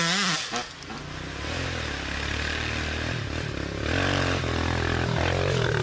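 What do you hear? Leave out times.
Youth dirt bike engines revving up and down as riders work along the trail, the pitch rising and falling with the throttle many times over.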